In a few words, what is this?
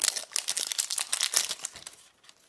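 wrapper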